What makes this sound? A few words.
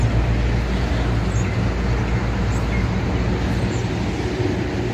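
birds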